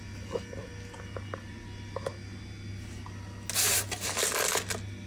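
Cardboard boxes being handled and shifted, with a few light clicks and then two short scraping rustles about three and a half seconds in, over a steady low hum.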